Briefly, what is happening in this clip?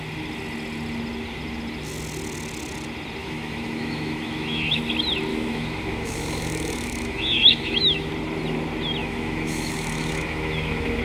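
Wild birds calling in short, quick chirps and twitters in African bush.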